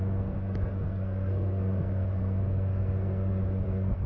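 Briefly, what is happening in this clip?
Outboard motor on a jon boat running steadily at cruising speed, a loud, even drone that holds one pitch.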